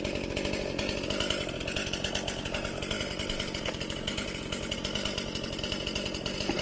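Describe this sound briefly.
Two-stroke chainsaw running at speed without a break.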